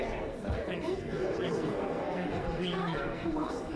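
Chatter of many people talking at once in small groups, several voices overlapping, in a large room.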